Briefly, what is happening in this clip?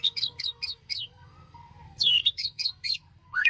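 Black-naped oriole calling close by: loud bursts of rapid, harsh chirps, some notes falling sharply in pitch, repeated with short pauses between bursts.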